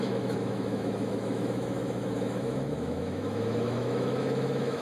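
2013 Chevrolet Camaro ZL1's supercharged 6.2-litre V8 running. It is given a light rev about three seconds in, the pitch rising and holding, then dropping back to idle near the end.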